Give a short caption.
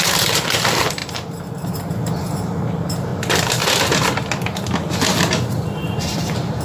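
Hands working risen bread dough and flour: rubbing and scraping as flour is spread over a silicone baking mat and the dough is turned out of a steel mixing bowl. A few light knocks come through.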